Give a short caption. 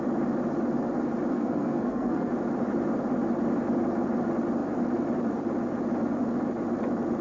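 A steady, unchanging low rumbling noise with no events in it.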